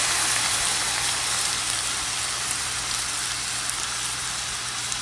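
Heavy cream sizzling as it is poured into a hot skillet of sautéed onions and garlic: a steady frying hiss with faint pops that slowly dies down.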